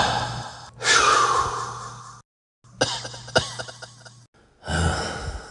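A man gasping and coughing in four harsh bursts, with a couple of sharp clicks near the middle. This is the laboured breathing and coughing of hydrogen sulfide poisoning, as the lungs bleed.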